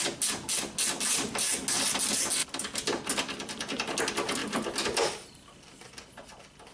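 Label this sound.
ratchet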